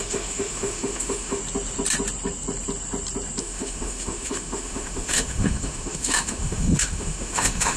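Newborn puppy suckling at its mother's teat: rhythmic little sucking pulses, about five a second, with a few sharper smacking clicks.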